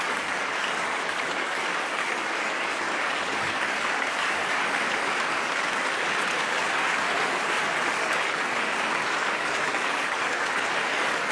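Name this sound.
audience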